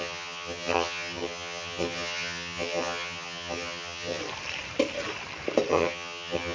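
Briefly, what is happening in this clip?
Potato wedges frying in oil in a metal kadai with a steady sizzle, while a flat metal spatula scrapes and knocks against the pan in quick irregular strokes as they are stirred.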